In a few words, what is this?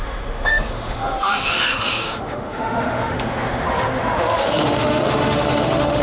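engine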